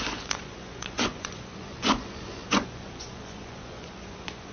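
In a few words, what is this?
slime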